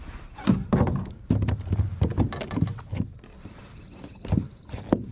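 Irregular knocks and dull thumps against a plastic kayak as a freshly landed sunfish flops and is handled for unhooking.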